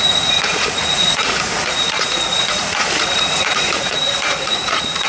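A long metal ladle knocking and scraping against a large steel cooking pot as a big batch of chopped onions is stirred while frying in oil, over a steady hiss. The knocks come irregularly, several a second.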